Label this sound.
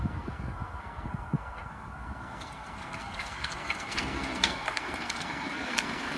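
car engine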